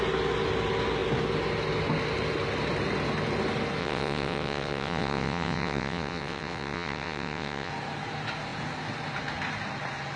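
Heavy tractor engine running steadily under load while towing a Scania truck, gradually getting quieter.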